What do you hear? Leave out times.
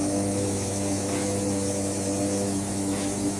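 A high-speed fingerless corrugation machine running.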